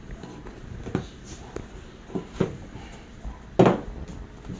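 A cardboard box with a lift-off lid being opened by hand: a few short rustles, scrapes and knocks as the lid comes off and is put down on a wooden table, the loudest about four seconds in.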